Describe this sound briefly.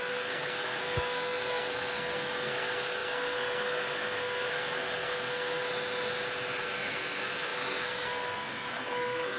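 Shapeoko 3 XXL CNC router cutting a wood sheet: the trim-router spindle runs steadily as the bit cuts, with the dust-collection vacuum drawing through the hose.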